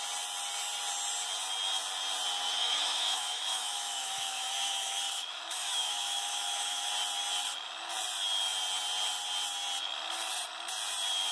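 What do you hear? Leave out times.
Cordless angle grinder running steadily, its disc grinding down a metal pipe fitting to make it small enough to fit a 2-inch pipe, with a steady motor whine that dips slightly now and then as the disc bites.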